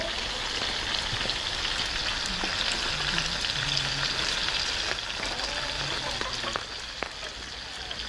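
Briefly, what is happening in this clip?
Chicken pieces and potatoes sizzling in a pan over a wood fire.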